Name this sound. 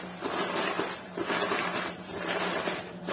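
brush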